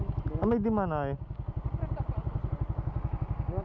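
Suzuki Raider 150 Fi's single-cylinder four-stroke engine idling while the bike stands still, an even, rapid low pulse of about ten beats a second.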